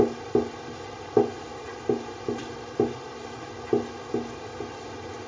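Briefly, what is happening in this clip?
Marker pen writing kanji on a whiteboard: short, irregular taps as the tip meets the board stroke by stroke.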